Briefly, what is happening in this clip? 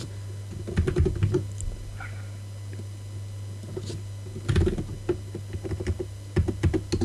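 Computer keyboard typing in short bursts of keystrokes with pauses between them, over a steady low hum.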